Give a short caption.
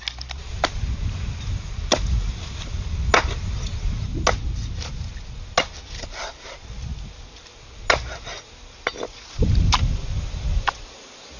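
Cleaver chopping a raw chicken on a wooden chopping block.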